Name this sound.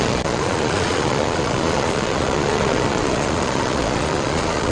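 industrial machinery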